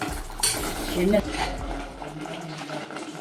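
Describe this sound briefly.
A steel ladle stirring thick tamarind gravy in a clay pot, clinking and scraping against the pot with many short clicks, while the gravy bubbles as it boils down and thickens.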